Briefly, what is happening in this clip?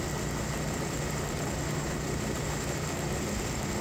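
Kawasaki Vulcan 900 Classic SE's V-twin engine running at road speed, with wind noise over the microphone.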